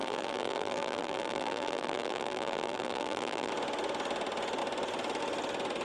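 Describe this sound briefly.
Film projector running steadily: an even mechanical whirring clatter with a steady hum, unchanging throughout.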